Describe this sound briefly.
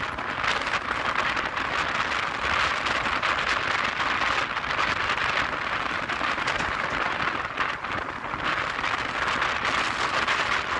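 Running noise of a passenger express train at speed, heard from an open coach door: a steady rush of wind and wheel-on-rail noise with no break.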